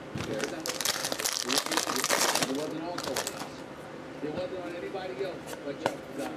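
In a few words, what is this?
card pack wrapper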